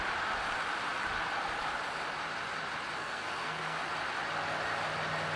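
Steady background noise of motor vehicles, with a low engine hum setting in about three seconds in.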